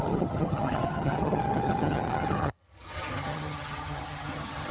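Rattling with a rising motor whine, then after a sudden break about two and a half seconds in, a small hand-held quadcopter's electric motors and propellers spinning with a steady high-pitched whine.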